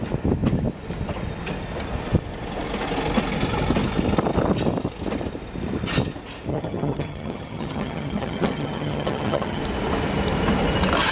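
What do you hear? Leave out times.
Class 31 diesel locomotive's English Electric V12 engine working as it propels a train of coaches past, growing louder as it comes closer.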